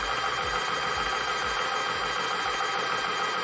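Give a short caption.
12V portable PCP high-pressure air compressor running steadily as it fills a small 0.25 L air tank.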